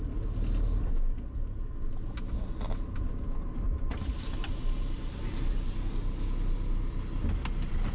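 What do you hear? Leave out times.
VW Crafter camper van driving slowly, heard from inside the cab: a steady low engine and road rumble with small rattles.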